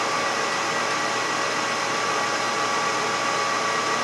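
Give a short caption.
Metal lathe running at steady speed while a twist drill in the tailstock's Jacobs chuck peck-drills into the spinning workpiece.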